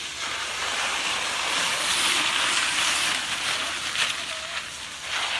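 Cycle speedway bikes passing close by on a loose shale track: the tyre noise of the pack swells over a couple of seconds as the riders come through the bend, then fades as they move away.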